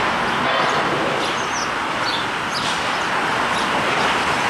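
Steady outdoor street noise of traffic and wind, with a few short bird chirps and a brief louder rush of noise less than a second in.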